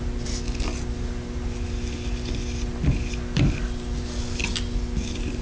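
Metal spatula scraping and dabbing thick texture paste over plastic mesh netting, in soft irregular scrapes and ticks, with two dull knocks a little past halfway, the second louder. A steady low hum runs underneath.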